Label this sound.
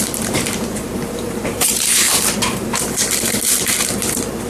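card pack wrapper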